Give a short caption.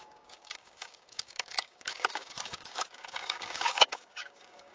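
Bubble wrap and plastic packaging rustling and crinkling in irregular spells as a wrapped solar panel is lifted out of its cardboard box and handled, with light scrapes and clicks.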